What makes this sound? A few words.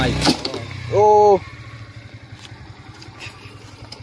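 motorcycle engine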